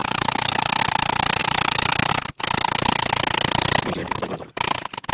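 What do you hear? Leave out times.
Rapid hammer taps on a steel drift, driving a countershaft bearing outer race into a Volvo M410 gearbox case, with a steady metallic ringing under the blows.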